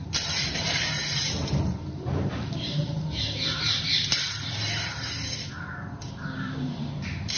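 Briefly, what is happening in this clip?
Dry rice grains and flour being scooped and poured in a steel plate and bowl: several spells of grainy rustling, with a few sharp clinks of a steel spoon against the dishes.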